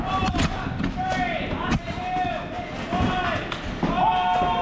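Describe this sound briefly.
Voices calling out repeatedly in a large indoor hall.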